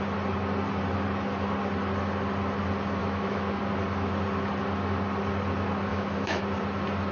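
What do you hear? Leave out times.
Steady low electric hum with a fan-like rush from an electric cooktop running under a simmering pot of rice soup. A few light clicks cut through it.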